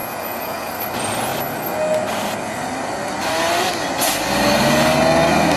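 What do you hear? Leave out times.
Buses driving past one after another over road traffic, engines and tyres.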